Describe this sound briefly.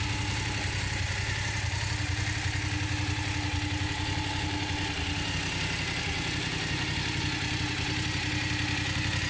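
BMW F 850 GS's 853 cc parallel-twin engine idling steadily.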